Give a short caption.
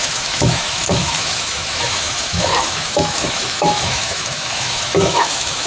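Sliced onions sizzling in hot oil in a nonstick pan while being stirred with a wooden spatula. The steady sizzle is broken by short, irregular scrapes and taps of the spatula against the pan.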